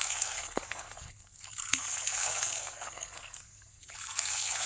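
Tap water splashing over a bunch of spinach leaves and into a basin of standing water, swelling and easing three times.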